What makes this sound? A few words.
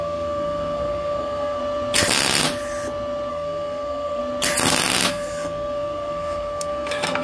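MIG welder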